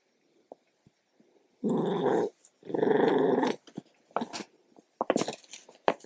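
A black house cat right up against the microphone: two loud breathy bursts about one and a half and two and a half seconds in, then a run of short clicks and taps as it nuzzles the camera.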